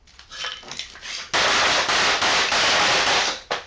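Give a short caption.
Hammer blows smashing an HP LCD monitor's plastic housing, glass and metal frame.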